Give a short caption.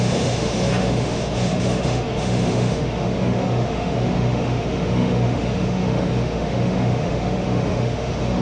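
Table saw motor running steadily with an even hum.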